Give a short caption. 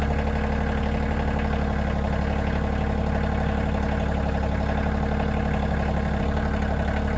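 Kioti CK2610 compact tractor's three-cylinder diesel engine running steadily while the tractor slowly moves a trailer hitched to its front loader bucket.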